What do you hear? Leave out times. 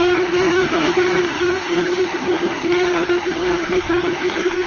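Handheld electric power tool running steadily on a carved wooden furniture part.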